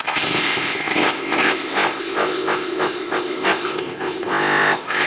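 Kawasaki dirt bike engine catching, then revved in quick throttle blips, about two or three a second, before holding a steadier higher rev near the end.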